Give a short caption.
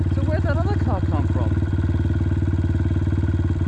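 Honda CRF150F's single-cylinder four-stroke engine idling steadily.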